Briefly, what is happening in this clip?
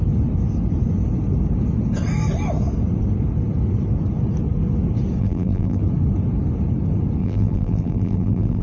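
Steady low rumble inside an airliner cabin on approach, from the jet engines and the air rushing past the fuselage.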